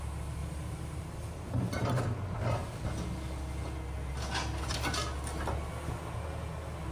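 Tracked excavator's diesel engine running steadily under load while the steel bucket digs into a pile of scrap iron, with metal clanking and scraping about one and a half seconds in and again around four and a half seconds in.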